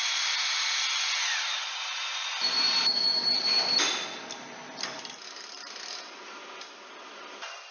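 Metal lathe turning a metal workpiece, a steady hiss from the cutting tool and spinning chuck. About two and a half seconds in it gives way to irregular metallic clicks and knocks as a chuck key is turned in the jaws of a stopped four-jaw chuck.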